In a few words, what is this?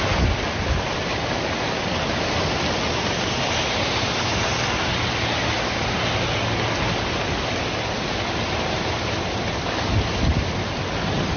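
rain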